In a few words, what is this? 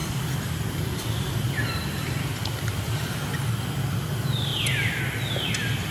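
animal call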